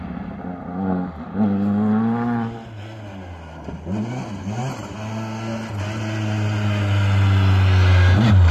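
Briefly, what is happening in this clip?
Skoda Fabia R5 rally car's 1.6-litre turbocharged four-cylinder engine revving hard, its pitch rising and falling through throttle lifts and gear changes as the car is driven through snowy bends.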